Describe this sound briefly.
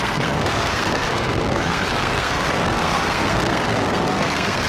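Loud, steady wind rush over the microphone of a camera mounted on a moving motorcycle, with road and engine noise buried under it.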